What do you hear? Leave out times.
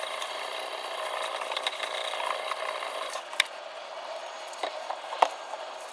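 Sharpening stone on the guide rod of a guided knife-sharpening system scraping back and forth along a clamped folding-knife blade, with a steady rasp and now and then a sharp click.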